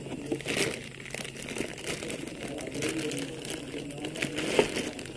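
Clear plastic wrapping crinkling and rustling irregularly as a baitcasting reel is handled inside it.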